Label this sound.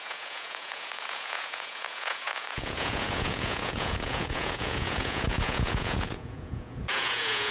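welding arc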